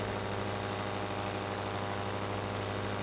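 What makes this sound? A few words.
paramotor engine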